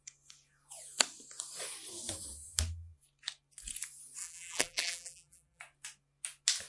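Protective plastic wrap crinkling and crackling as it is peeled off a Mac Mini by its pull tab, with a few sharp snaps and a dull handling knock along the way.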